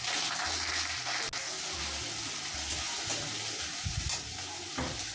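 Ginger, cumin and green chilli paste frying in oil in a steel kadai: a steady sizzle, with the scrape of a metal spatula stirring it and two knocks near the end.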